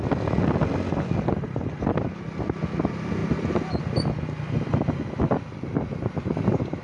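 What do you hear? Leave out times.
A vehicle engine running steadily as it moves ahead along a road, with wind rushing and buffeting on the microphone.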